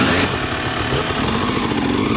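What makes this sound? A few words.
dirt bike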